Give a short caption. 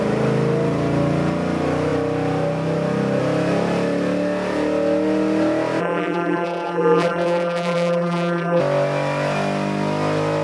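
Chevrolet LS3 416-cubic-inch stroker V8 on an engine dyno, idling at about 800 rpm.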